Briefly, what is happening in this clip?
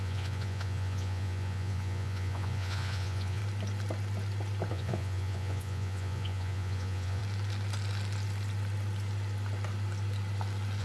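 Acarajé fritters of black-eyed-pea batter sizzling and bubbling as they deep-fry in hot dendê oil, flaring louder a few times as more fritters go into the oil. A steady low hum runs underneath.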